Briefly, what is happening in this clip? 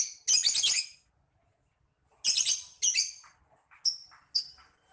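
Lovebird singing in short bursts of rapid, high chirping notes (ngetik).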